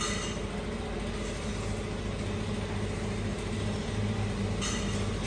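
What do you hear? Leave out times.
Spray booth running with a steady low mechanical drone, with short hisses of air from the hand-held spray gun a few times as bicycle handlebars are coated.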